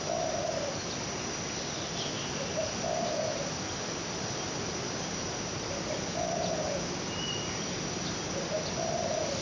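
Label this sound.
dove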